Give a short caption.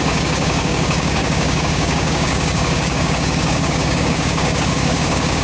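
Homemade engine-driven bandsaw mill running steadily as it saws lengthwise through an old teak log, a continuous mechanical drone.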